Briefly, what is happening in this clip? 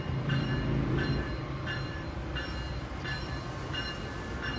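Amtrak Siemens ACS-64 electric locomotive and its coaches rolling slowly past along the platform.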